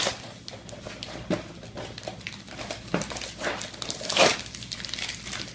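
Plastic snack-bar wrappers crinkling and tearing as they are opened by hand, along with cardboard boxes being torn open. Irregular crackles, loudest about four seconds in.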